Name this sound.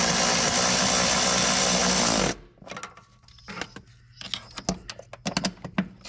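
cordless ratchet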